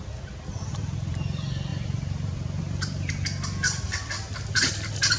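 Baby macaque giving a run of short, sharp high squeaks starting about halfway in, loudest near the end, over a low steady hum.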